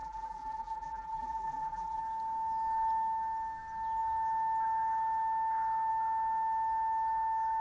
Perugia, Italy - feedback of the doorbell of don bosco hospital
feedback of a doorbel, traffic